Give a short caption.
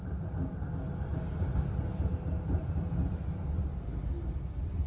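Melbourne tram running along the track, heard inside the passenger saloon: a steady low rumble of motors and wheels on the rails.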